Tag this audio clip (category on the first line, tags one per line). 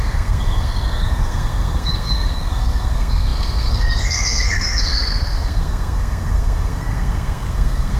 Soundscapes > Nature
natural-soundscape
soundscape
nature
raspberry-pi
meadow
alice-holt-forest
field-recording
phenological-recording